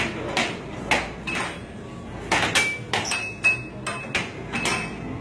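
Arcade game being played: a run of sharp, hard knocks and clacks at irregular spacing, about two a second, some with a brief high ringing ping.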